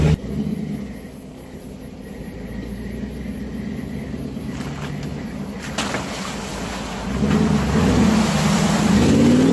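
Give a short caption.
Toyota Land Cruiser 70-series V8 engine working off-road.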